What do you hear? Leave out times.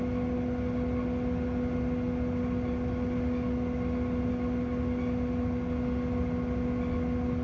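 Scania K230UB bus's five-cylinder diesel engine running steadily under load on a hill climb.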